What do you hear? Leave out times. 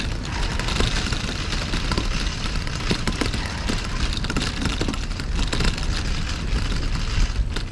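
Bicycle riding along a street.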